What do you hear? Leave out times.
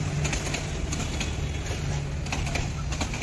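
Bangladesh Railway passenger train rolling past, with a steady low rumble and scattered sharp clacks from its wheels on the track.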